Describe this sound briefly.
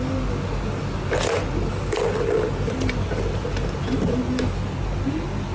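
Sharp plastic clicks and knocks from a kitten batting at a plastic ball-track tower toy.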